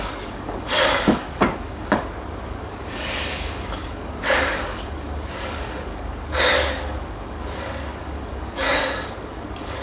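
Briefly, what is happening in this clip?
A weightlifter breathing hard while recovering between heavy snatch attempts.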